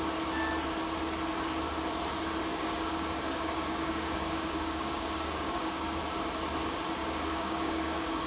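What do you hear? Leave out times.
Portable axial ventilation blower running steadily: a constant hum with a steady mid-pitched tone and a low rumble beneath it.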